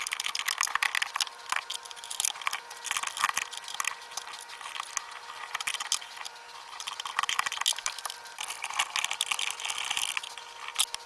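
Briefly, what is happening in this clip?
Hand-assembly sounds: scattered clicks, clinks and light scrapes of small metal hardware (washers, nuts, bolts) and an adjustable wrench being handled and fitted on a metal bracket over a wooden bench, irregular and at varying loudness.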